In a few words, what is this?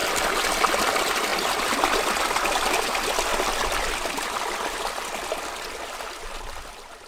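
stream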